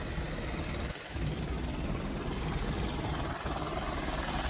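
Helicopter running on the ship's deck with its rotor turning: a steady low rumble heard from a distance.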